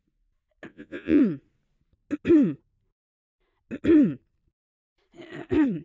Middle Age - Female - Clearing Throat
I drank a Coke before recording and the result was a lot of throat clearing during my narration. These are all real / genuine attempts at clearing my throat.
phlegm, clearing, throat, ahem, female, middle-age, smoker, mucous